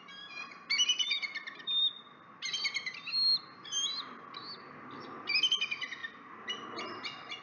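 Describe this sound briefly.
Bald eagle calling.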